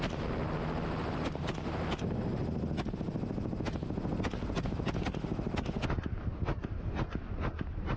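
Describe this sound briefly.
Rifle shots fired in quick, irregular strings from a helicopter, over the steady drone of the helicopter's engine and rotor.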